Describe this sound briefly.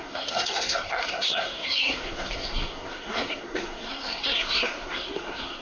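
Farmyard ambience: many small birds chirping throughout.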